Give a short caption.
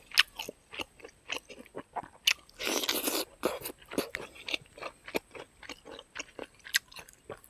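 Close-miked chewing of a mouthful of smoked pork and rice: a run of small wet crunches and mouth clicks.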